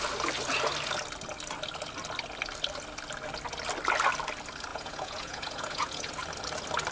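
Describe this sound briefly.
Water running steadily, trickling and splashing without a break, with scattered small clicks and knocks over it.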